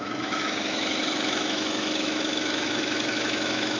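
Electric drill motor spinning up over the first half second, then running at a steady speed with an even hum.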